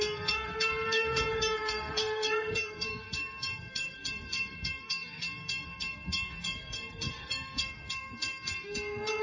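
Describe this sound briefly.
Steam whistle of the 1873 Mason 0-6-4T locomotive Torch Lake blowing a chime-like chord in separate blasts.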